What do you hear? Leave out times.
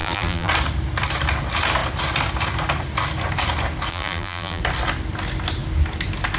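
Ratchet wrench clicking in quick repeated strokes as the ski mount's axle bolts are tightened down.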